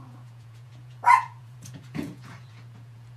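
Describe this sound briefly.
Toy poodles barking while play-wrestling. First comes a quick run of four yips.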